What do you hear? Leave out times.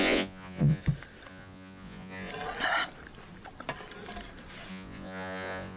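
A person eating hot, thick laba rice porridge with a metal spoon.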